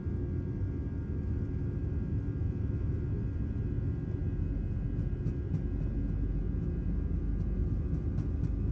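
Airbus A320 on its takeoff roll, heard from inside the cabin over the wing: the jet engines make a loud, steady rumble with a constant whine of several tones above it. A few faint knocks come in the second half.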